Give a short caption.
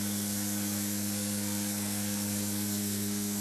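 Cabin drone inside a WC-130J Hercules in flight: its four turboprop engines and propellers give a steady low hum in two pitches over an even rushing hiss.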